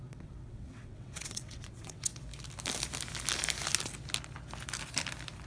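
Plastic shrink wrap on a vinyl record sleeve crinkling as it is handled, in irregular crackles that start about a second in and stop just before the end.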